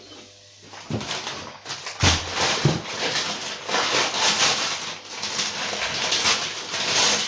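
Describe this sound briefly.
Water sloshing and pouring in a plastic bucket for most of the stretch.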